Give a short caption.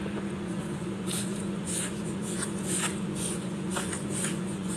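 Spatula stirring dry roasted semolina (rava) with salt in a glass bowl.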